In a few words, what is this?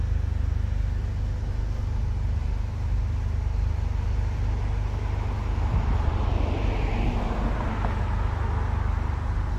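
car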